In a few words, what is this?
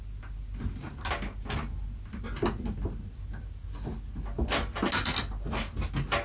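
handling noise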